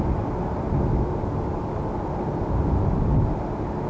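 Strong wind blowing across the microphone: a steady low rumble of noise, swelling slightly about three seconds in.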